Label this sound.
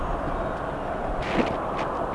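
footsteps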